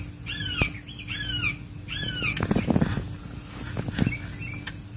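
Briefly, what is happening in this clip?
Hawks squawking.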